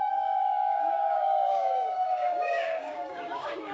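Several women ululating (Odia hulahuli) together in one long, high, held trill, which tails off with a falling pitch about three seconds in.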